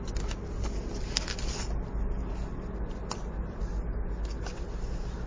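Plastic gift cards and paper being handled and shuffled, with scattered clicks and a brief rustling scrape about one and a half seconds in, over a steady low rumble inside a car.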